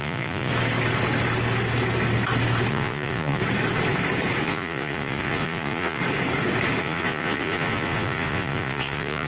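Pork adobo braising liquid boiling in an uncovered frying pan, a steady bubbling and sizzling. A low hum runs under it for the first few seconds, and there is one sharp click about two and a half seconds in.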